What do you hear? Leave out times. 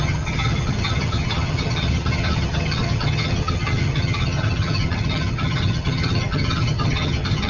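Ford Model A's four-cylinder flathead engine idling steadily, a low, even rumble of firing pulses.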